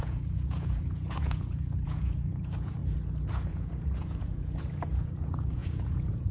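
Wind rumbling low and steady on the microphone, with small waves lapping and splashing irregularly at the lakeshore and a thin, steady high trill of insects.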